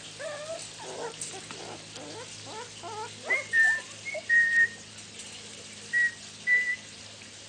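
Young puppies squeaking and whining as they play together: many short, wavering squeaks, then from about halfway several louder, high, steady whistle-like whines.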